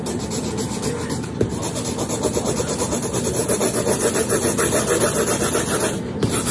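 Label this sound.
pencil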